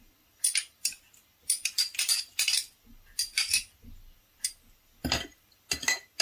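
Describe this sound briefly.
A metal spoon clinking irregularly against glass bowls as minced garlic is spooned from a small glass dish into a bowl of liquid sauce and stirred in.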